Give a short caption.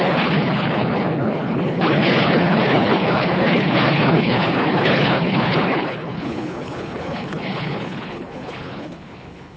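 Loud, continuous rumble of a high-rise building demolition: the explosive blast and the collapse of the structure.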